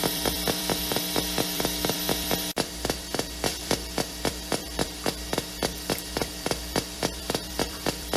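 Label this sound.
spirit box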